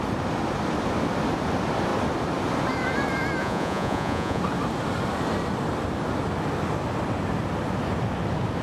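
Steady rush of surf breaking on the beach, mixed with wind on the microphone. A short warbling whistle comes about two and a half seconds in.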